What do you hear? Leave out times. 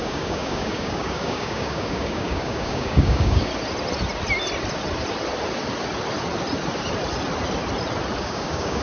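Wind buffeting the microphone over a steady wash of ocean surf.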